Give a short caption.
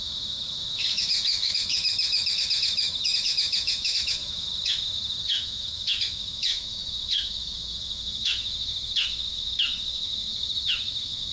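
Insects droning steadily with a high, even whine, while a bird calls over it.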